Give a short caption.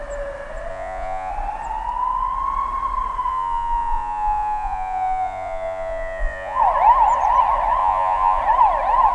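An emergency vehicle's siren wailing.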